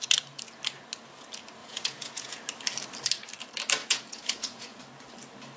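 Plastic cosmetic packaging being handled, making irregular clicks and crackles that come thick and fast, then thin out about five seconds in.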